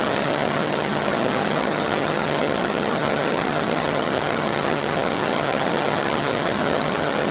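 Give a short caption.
Flood-swollen creek rushing and churning over boulders: a loud, steady rush of muddy floodwater.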